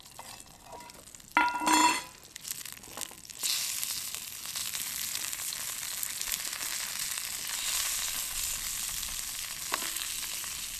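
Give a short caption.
Food sizzling as it fries in a pan.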